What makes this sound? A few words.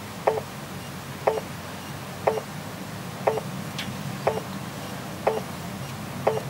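clock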